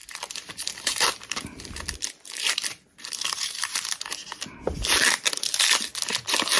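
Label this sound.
card pack wrapper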